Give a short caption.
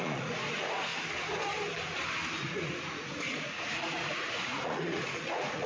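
Street ambience in a narrow lane: indistinct background voices throughout.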